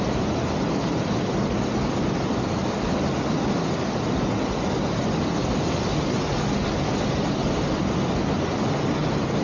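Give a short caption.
A twin waterfall pouring into its plunge pool: a steady, even rush of falling water.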